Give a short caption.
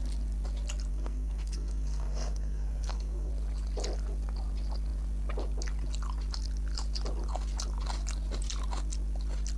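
Close-miked chewing and biting of a mouthful of rice, dal and vegetable fries, with scattered wet mouth smacks and a few sharper crunches.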